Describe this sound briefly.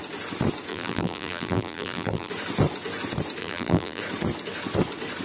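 Mask earloop welding machine running in automatic mode.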